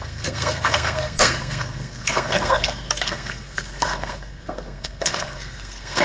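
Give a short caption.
Hands squeezing and kneading raw beef in a wet yogurt marinade in a stainless steel bowl, working the marinade into the meat.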